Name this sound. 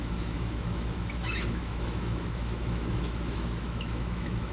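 budgerigar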